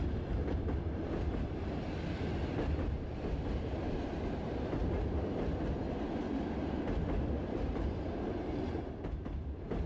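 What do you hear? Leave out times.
Passenger train hauled by a ChS2K electric locomotive passing close by at speed.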